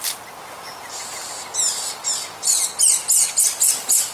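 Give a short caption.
American red squirrel scolding a gray squirrel: a drawn-out, hissing buzz.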